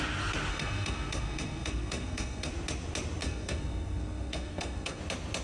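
Hammer knocking on the jammed steering lock motor of a Mercedes-Benz W204, at about four sharp taps a second, with a short pause a little past the middle before the taps resume. The knocks are meant to free the seized motor so the key will turn and the car can start, a temporary fix for a failed motor.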